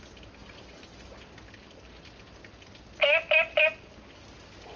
Green House Hostel, Puli Township - Frog calls
Frog calls
Zoom H2n MS+XY